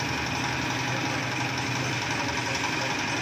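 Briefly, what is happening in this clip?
Small single-cylinder diesel engine of a sago grating machine running.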